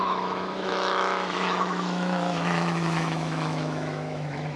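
Race car engines running hard at high revs, one car passing with its engine note falling in pitch over a couple of seconds.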